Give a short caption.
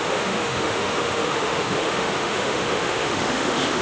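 Mountain stream rushing over rocks and down a small cascade: a steady wash of water.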